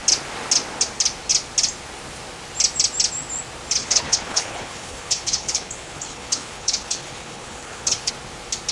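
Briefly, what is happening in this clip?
A small bird calling from the hillside.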